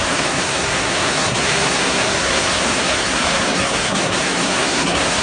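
Steady, even rushing noise that holds at one level with no rhythm or pitch.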